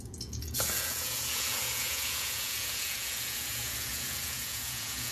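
Marinated chicken pieces dropped into hot oil in a frying pan: a sudden sizzle starts about a second in and keeps going steadily.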